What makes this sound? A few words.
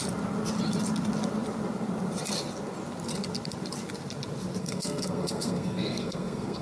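birds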